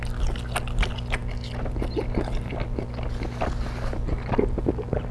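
Close-up chewing of a bite of microwaved deep-dish cheese pizza: many small wet clicks and smacks of the mouth, over a faint steady low hum.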